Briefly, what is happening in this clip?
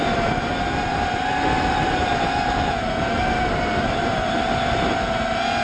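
Onboard sound of a 5-inch FPV racing quadcopter in fast flight.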